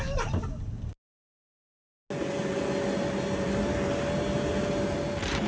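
Voices for about a second, then a cut to dead silence. After that, a vehicle engine runs at a steady pitch under a rush of wind noise.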